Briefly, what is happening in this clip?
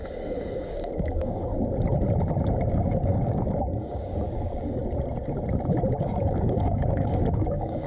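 Underwater sound heard through a camera housing: a steady, muffled rumble of water.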